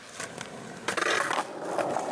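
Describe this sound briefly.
Skateboard wheels rolling on a concrete sidewalk, with scattered sharp clacks and knocks from the board.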